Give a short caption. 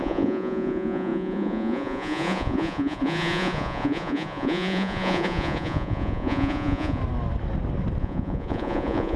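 Dirt bike engine heard from the rider's helmet, revving up and down again and again as it is ridden over rough ground. There are two busy stretches of rising and falling revs with steadier running between. Wind rumble on the helmet-mounted microphone runs underneath.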